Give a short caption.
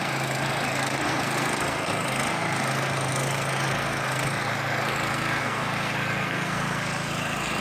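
Small air-cooled single-cylinder petrol engine of a walk-behind mini power tiller running steadily while its rotary tines churn soil.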